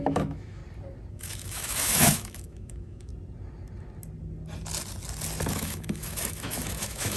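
A cardboard shoebox lid knocking as it comes off, then the black wrapping sheets inside the box crinkling and rustling as a sneaker is handled in them: a short swell about two seconds in and a longer spell from about five seconds to near the end.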